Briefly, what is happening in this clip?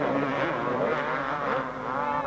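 Several two-stroke 250cc motocross bikes revving hard and unevenly, their pitches overlapping and rising and falling, as the riders fight for grip in deep mud.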